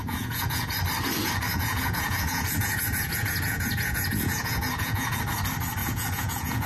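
Sharpening stone on a Wicked Edge guided sharpener's arm scraping along the steel edge of a recurve pocket knife in continuous back-and-forth strokes, grinding out edge damage. The scraping starts a moment in and keeps up steadily.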